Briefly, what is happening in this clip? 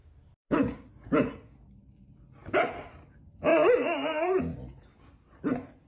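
A husky throwing a tantrum because it wants to play.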